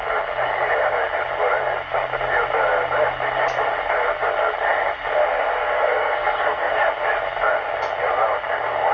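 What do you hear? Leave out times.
Ham radio transceiver receiving a weak, fading 2 m FM echolink signal.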